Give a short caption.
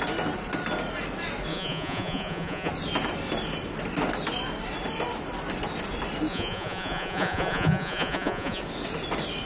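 Several birds calling over one another in short chirps and whistles.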